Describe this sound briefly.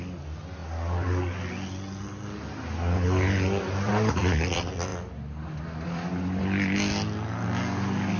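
Turbocharged four-cylinder TCR touring car engines running at low speed as the cars roll out one after another. Each engine note swells and fades as a car passes close by, with the pitch rising and falling.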